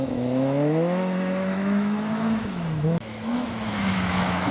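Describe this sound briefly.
Rally cars, among them Volvo 240s and a BMW 3 Series, passing one after another at speed, their engines revving hard and dropping back at gear changes and lifts, several times over. Tyre and gravel noise runs under the engines.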